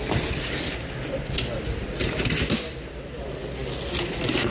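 Carlton hard-shell suitcase being handled, with its telescopic handle worked: irregular clicks, knocks and scrapes of plastic and metal, the sharpest a little under one and a half seconds in and near the end.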